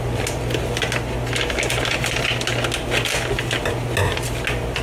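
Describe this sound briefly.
Scattered light clicks and taps of kitchen items being handled on a countertop: a metal spoon, a small spice jar and kitchen scissors.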